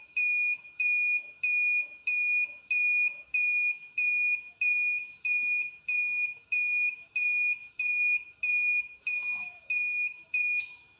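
Buzzer driven by a 555 timer circuit, giving short high beeps about twice a second, an on-off ticking-bomb timer sound. The beeping stops abruptly near the end.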